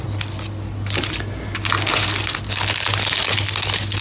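Small plastic bags of diamond painting drills crinkling as they are picked up and handled. A few light clicks come first, then steady crinkling starts about halfway through.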